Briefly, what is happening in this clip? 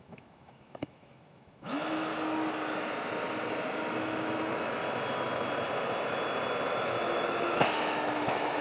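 Electric air pump inflating an air mattress, refilling it after it lost air overnight.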